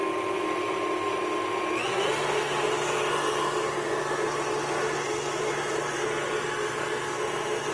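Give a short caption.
KitchenAid tilt-head stand mixer with a wire whisk beating powdered sugar into hot caramel syrup for frosting.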